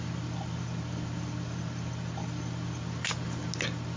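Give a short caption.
Steady low background hum, like a fan or mains equipment running.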